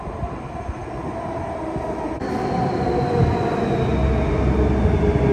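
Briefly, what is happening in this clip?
Delhi Metro train pulling into an underground station.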